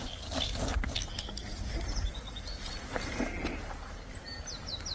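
Ropes being handled and tied: faint rustles and light knocks over a low steady rumble, with a few short high chirps about four and a half seconds in.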